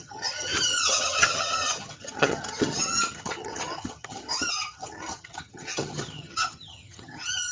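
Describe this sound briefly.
Pigs squealing: several high, wavering squeals in turn.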